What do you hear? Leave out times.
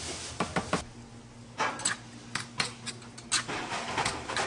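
A spoon scraping and clinking against a stainless steel bowl as bibimbap rice, bean sprouts and gochujang are stirred together, many quick clinks throughout.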